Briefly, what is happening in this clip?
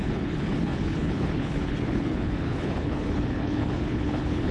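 Wind rushing over a GoPro microphone on a moving motorcycle, with the engine's steady tone faintly underneath, rising and falling slightly in pitch.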